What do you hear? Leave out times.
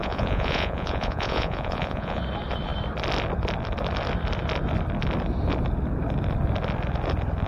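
Wind and road noise from riding a bicycle through city streets, with scattered rattles and clicks.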